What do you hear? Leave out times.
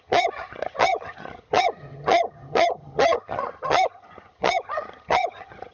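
Hunting dog baying a bear.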